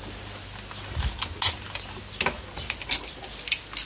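Scattered light clicks and taps of a screwdriver working the scope-mount screws and the metal scope mounts being handled as a rifle scope is taken off an air rifle, the sharpest click about one and a half seconds in.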